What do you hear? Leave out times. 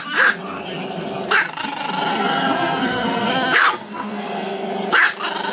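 Chihuahua howling with its muzzle raised: long, wavering, drawn-out notes broken by frequent short, sharp yips.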